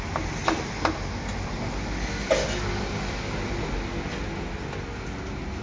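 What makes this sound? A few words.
cleaver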